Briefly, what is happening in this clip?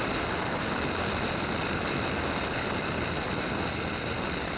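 Radio-controlled model plane's motor and propeller running steadily in flight, a constant whine with wind rush, heard from a camera on board.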